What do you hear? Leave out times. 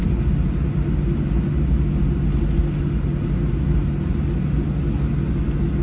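Boeing 737-700 with its CFM56 engines at taxi power, heard from inside the cabin.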